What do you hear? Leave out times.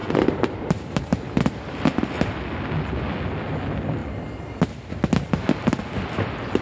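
Aerial fireworks display.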